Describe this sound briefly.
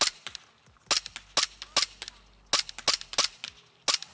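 Umarex Glock 17 Gen 5 gas blowback airsoft pistol firing in quick strings of two to four shots, each a sharp crack as the slide cycles.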